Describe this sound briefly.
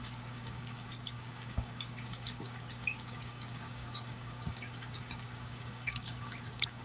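A cat eating wet tuna food from a glass plate.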